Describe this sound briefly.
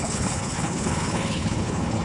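Karakat, a homemade all-terrain vehicle on big low-pressure tyres, with its engine running steadily at an even pace while it drives along a dirt track, heard from the driver's seat.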